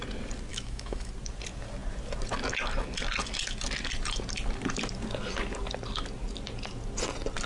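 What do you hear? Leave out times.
Close-miked eating of sea snails in the shell: wet sucking and chewing as the meat is drawn out, with many short sharp clicks of shell and teeth.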